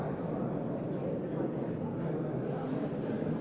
Mitte, Berlin, Deutschland - Congregation
Congregation leaves St.Michael after Sunday's mass. The difference between the two soundscapes is always fascinating for me, & there's hardly anything more drawing me in than the sound of the human voice. "h2".